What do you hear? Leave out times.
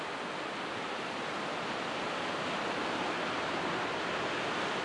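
Gentle ocean surf washing and breaking around rocks on a calm sea: a steady rushing wash that swells and eases slowly.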